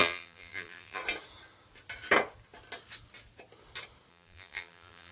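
Scattered light clicks and taps, with one louder knock a little over two seconds in, as a hand-bent sheet-metal patch and a small tool are handled on a workbench.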